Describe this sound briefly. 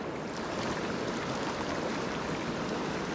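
A stony river flowing over rocks: a steady rush of water.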